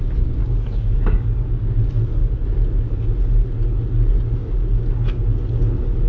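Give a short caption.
Steady low rumble of a bicycle ride heard through an action camera's microphone: wind buffeting the mic and tyres rolling on pavement.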